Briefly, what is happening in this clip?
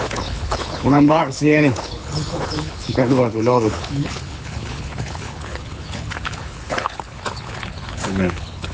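Voices talking in short stretches, in Albanian, with footsteps and a steady outdoor background between the phrases.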